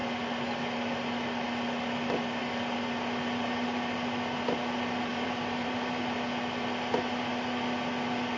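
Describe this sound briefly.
Chinese diesel heater in its shutdown cycle.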